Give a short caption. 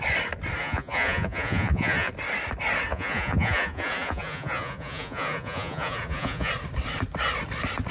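Bedding and an air mattress being handled and laid out: a steady run of fabric rustling and rubbing.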